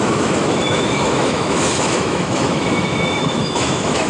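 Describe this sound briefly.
New York City subway train slowing to a stop at an elevated platform. Its wheels rumble and grow steadily quieter.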